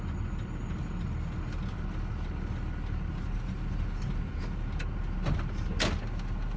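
Steady low engine and road rumble inside the cab of a moving pickup truck, with a couple of short clicks about four and a half and five and a half seconds in.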